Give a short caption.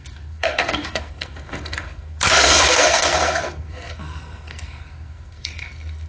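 Cordless Makita impact wrench hammering a truck wheel's lug nuts loose, in a series of short bursts, several of them in quick succession.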